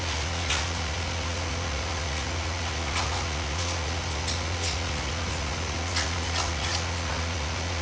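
Steady low electrical hum and hiss, with a few faint rustles and light taps scattered through as a puppet is handled on a crumpled-paper set.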